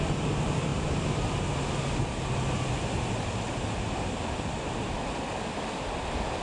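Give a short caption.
Fishing boat running at speed across a lake: a steady rush of water along the hull and wind buffeting the microphone over a low engine hum.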